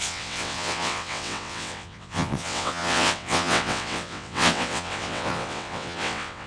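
Plastic poly mailer bag crinkling as hands open and handle it, in irregular rustles and crackles.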